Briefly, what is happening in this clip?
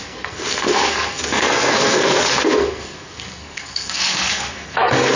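Metal clanking and clatter at the top of a homemade steel-drum wood gasifier burner as it is opened and loaded with wood. Sharp knocks come first.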